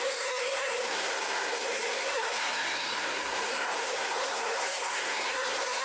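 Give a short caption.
Several 1/8-scale nitro off-road buggies racing, their small two-stroke glow-fuel engines running at high pitch. The engines rev up and down over one another continuously.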